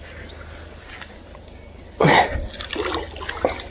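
A hooked carp splashing in the water as it is landed: one loud splash about two seconds in, then a few smaller splashes and drips.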